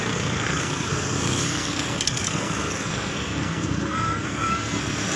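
Steady road traffic noise from passing vehicles, a constant rush with no letup, with a few short high chirps about two and four seconds in.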